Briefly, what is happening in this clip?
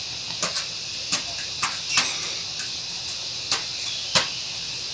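Aseel pullet pecking at grain in a plastic crate: irregular sharp taps of the beak on the grain, often several in quick succession, over a steady high background hiss.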